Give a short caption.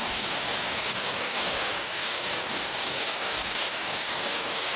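Steady rushing of a tall, narrow waterfall pouring down a rock face.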